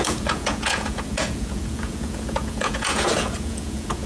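Irregular plastic clicks and taps from handling the small plastic bobbin cover of a cheap mini sewing machine while trying to fit it back on, with two louder clicks, about one and a half seconds in and about three seconds in.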